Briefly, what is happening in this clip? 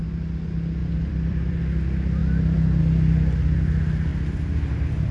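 Low engine hum of a motor vehicle passing.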